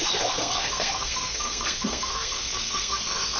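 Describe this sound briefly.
Chickens clucking.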